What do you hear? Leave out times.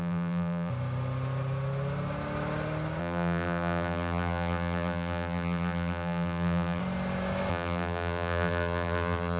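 Caterham 270R race car's 1.6-litre Ford Sigma four-cylinder engine pulling hard under acceleration, heard from the open cockpit, its pitch climbing through the gears with a brief step at each upshift.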